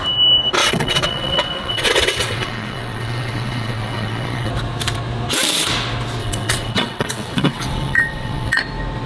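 Workshop machinery sounds: an electric motor on a test rig runs with a steady low hum. Sharp metallic clicks and clanks come from steel drill-bit parts being handled and fitted, most of them in the second half.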